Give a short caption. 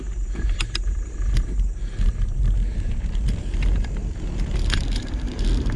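Mountain bike rolling along a dirt trail, its chain and frame rattling and clicking over bumps over a steady low rumble.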